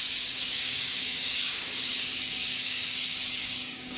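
Laser cutting machine at work cutting a metal grill: a steady loud hiss over a low steady hum. The hiss drops out briefly about four seconds in, then resumes.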